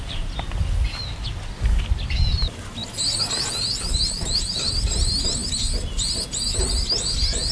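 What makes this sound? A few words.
birds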